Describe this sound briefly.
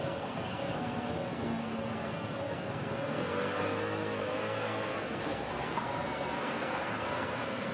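Electric train passing over a level crossing.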